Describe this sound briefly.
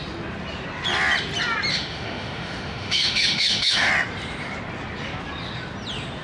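House crows cawing.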